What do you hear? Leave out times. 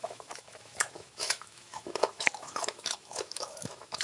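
Close-miked eating by hand: chewing, smacking and wet mouth sounds of a mouthful of rice and palak (spinach) curry, with fingers squishing and mixing the wet rice and curry on a steel plate. The sounds come as many short irregular smacks and clicks throughout.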